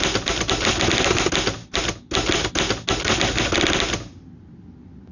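Typewriter keystrokes clacking in quick runs, several strokes a second, with two short pauses near the middle. The typing stops about three-quarters of the way through.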